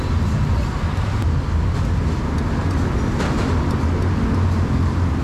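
Steady low rumble of road traffic, with a single sharp clack about three seconds in.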